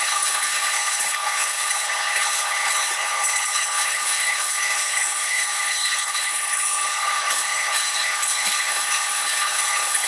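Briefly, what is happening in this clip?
CNC router spindle running with a steady high whine while its 1/8-inch ball-nose bit carves walnut in a 3D finishing pass, over a constant rasp of cutting.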